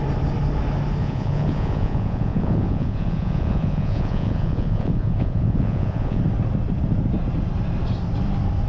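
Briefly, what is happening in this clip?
Steady low rumble of a running engine, even in level throughout.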